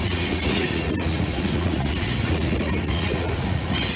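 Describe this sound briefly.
Oil tank cars of a freight train rolling past on a curve: a steady rumble of steel wheels on the rails.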